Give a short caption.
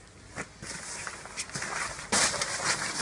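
Clothes handled on a pile as garments are flipped over one after another: irregular rustles and swishes of fabric.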